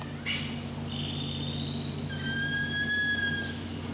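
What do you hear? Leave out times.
Long-billed woodcreeper singing.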